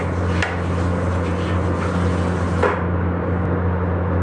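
A few sharp knocks of kitchen utensils, mostly in the first second and one more near three seconds in, over a steady low hum.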